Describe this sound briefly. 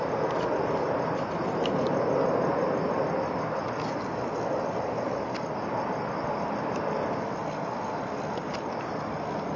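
Insects, such as night crickets, trilling steadily at a high pitch over a constant background hiss, with a few brief sharp clicks.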